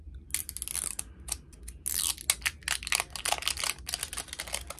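Cosmetic packaging being handled and opened by hand: a run of quick crackles and rustles, thickest in the middle.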